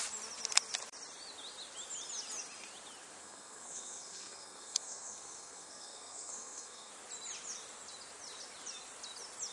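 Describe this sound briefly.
Buckfast honeybees buzzing steadily around the hive entrances as they fly in and out. Birds chirp repeatedly in the background.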